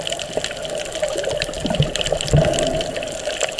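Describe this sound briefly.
Muffled underwater water noise picked up through an underwater camera's housing: a steady rushing hiss with scattered clicks and knocks.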